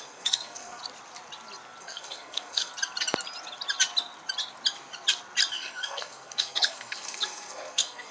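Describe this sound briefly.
A chorus of birds chirping and squawking: many short, high calls in quick, irregular succession.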